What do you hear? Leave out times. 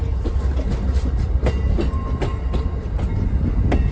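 Train running on track: a steady low rumble with many short clicks and knocks from the wheels.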